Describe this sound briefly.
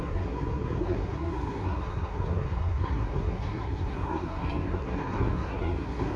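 A Tobu 9000 series electric train running, heard from inside the car: a steady low rumble of wheels on rails with a couple of faint steady tones over it, and an occasional light click from the track.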